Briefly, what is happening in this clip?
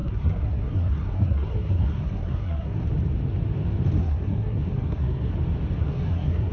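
Road noise inside a car cruising at highway speed.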